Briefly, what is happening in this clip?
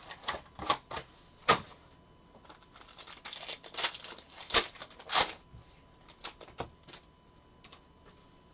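Hands unwrapping a box of football trading cards and its foil pack: wrapper and foil crinkling and tearing, with sharp clicks and taps of cardboard and cards against the table.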